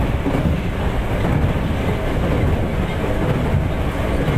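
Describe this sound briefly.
JR 211 series electric multiple unit running along the line, heard from inside the car: a steady rumble of wheels on rail together with the hum of its MT61 traction motors with outer cooling fans.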